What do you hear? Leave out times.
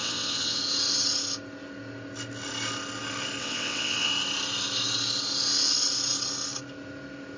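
Wood lathe running steadily while a hand-held turning tool cuts a spinning glued-up wooden vase blank: a scraping rasp that comes in passes, stopping and starting several times as the tool lifts off. Some passes carry a whistling tone that rises in pitch.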